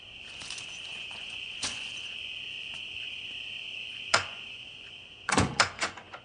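Crickets chirping steadily, with a few scattered knocks and clicks and a quick cluster of sharper knocks about five and a half seconds in.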